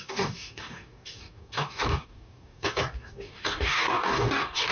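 Pages of a large picture book being handled and turned: a string of short paper rustles and scrapes, busiest and loudest in the last two seconds.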